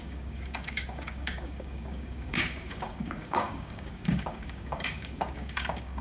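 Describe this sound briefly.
Irregular sharp clicks and knocks of glossy dance-floor panels and small metal connector pieces being handled and fitted together, over a steady low hum.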